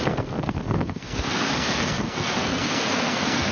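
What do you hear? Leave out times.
Hurricane wind and heavy driving rain: a loud, steady rush that swells with the gusts, with the wind buffeting the microphone.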